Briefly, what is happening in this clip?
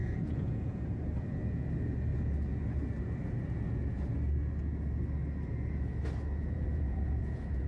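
Steady rumble of an intercity passenger train running at speed, heard from inside the carriage.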